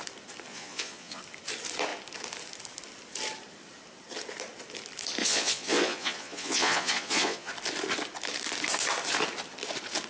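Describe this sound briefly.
Crunchy slime being squeezed and worked by hand, giving irregular crackling and crinkling pops.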